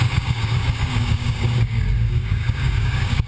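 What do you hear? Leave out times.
Car engine under hard driving on an autocross course, its pitch rising and falling repeatedly as it accelerates and lifts between cones, over a heavy low rumble.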